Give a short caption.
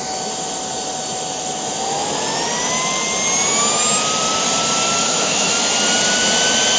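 Homemade Kamps-design gas turbine running on kerosene, a steady high whine with rushing exhaust.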